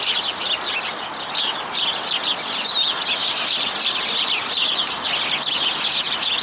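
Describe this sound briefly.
A flock of small birds chirping busily in a tree, many short high chirps overlapping without pause. Under them runs a steady hum of city noise.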